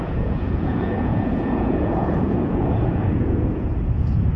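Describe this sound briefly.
Boeing 737-800's CFM56-7B turbofan engines running up for takeoff: a steady jet rumble that grows slightly louder.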